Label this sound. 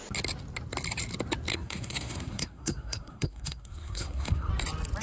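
digging tool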